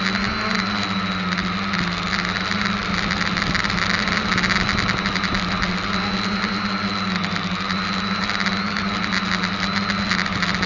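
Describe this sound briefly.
SK450KK2 quadcopter's electric motors and propellers, heard from the camera mounted on the craft in flight.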